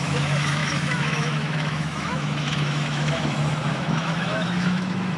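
Engines of vintage military vehicles, among them a Jeep, tanks and an armoured car, running in a slow procession: a steady, loud low drone.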